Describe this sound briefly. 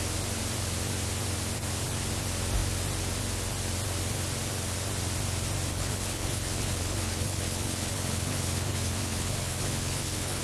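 Steady static hiss with a low hum and a thin high whine.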